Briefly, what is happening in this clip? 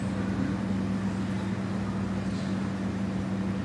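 A steady low hum runs throughout.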